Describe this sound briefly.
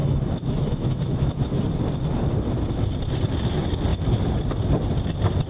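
A bobsled running down an ice track: the runners rumble and hiss over the ice, and wind rushes past the helmet-mounted microphone. The noise is loud and steady while the sled slows from high speed.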